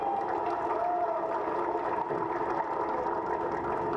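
Audience applause and crowd noise, a dense steady clatter over a faint background hum.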